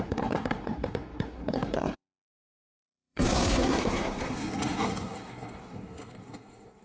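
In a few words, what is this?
firecrackers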